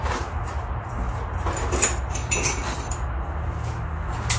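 Small metal parts being handled at a drill press: scattered clicks and light metallic knocks, the sharpest about two seconds in, over a steady low hum.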